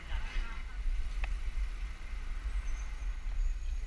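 Wind rumbling and buffeting on a helmet-mounted action camera's microphone while riding a bicycle in a crowd of cyclists, with other riders' voices in the background and a single short click about a second in.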